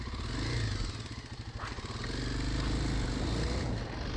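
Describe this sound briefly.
Motorcycle engine idling with an even, rapid beat.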